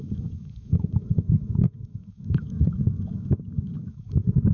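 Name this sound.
underwater water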